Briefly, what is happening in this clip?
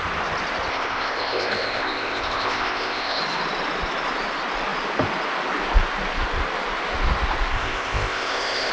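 Steady rushing outdoor noise with occasional low wind bumps on the microphone and a few faint high chirps.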